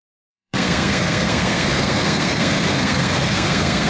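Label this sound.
waterfall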